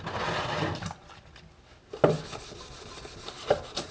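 A sheet of 1000-grit sandpaper rasping for about a second, then two light knocks and faint rubbing as hand-sanding of a primed plastic dash panel begins.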